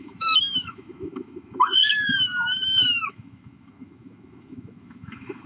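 A kitten meowing twice in high-pitched calls: a short one about half a second in, then a longer two-part meow lasting about a second and a half, over a low rumble. A couple of sharp knocks come near the end.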